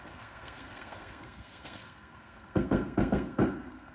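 Knuckles knocking on an apartment's front door: about five quick, sharp raps near the end, delivering a food order.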